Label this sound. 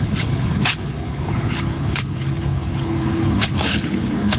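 shovel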